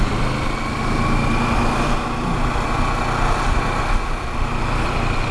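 Motorcycle engine idling with the bike standing still, a steady low rumble.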